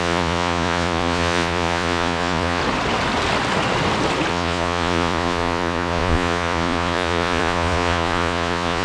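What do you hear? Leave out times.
Fast river current rushing over a shallow rocky riffle, a steady wash of flowing water, with two brief faint ticks early on the way.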